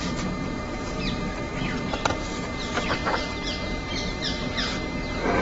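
Animal calls: many short, high-pitched chirps that each fall in pitch, coming in quick succession and more often in the second half, with one sharp click a little over one and a half seconds in.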